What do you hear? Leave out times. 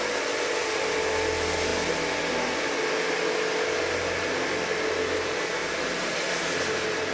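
Electric cylindrical-brush carpet scrubber running steadily, its motor holding one constant tone while the rotating brushes churn shampoo into a wet rug.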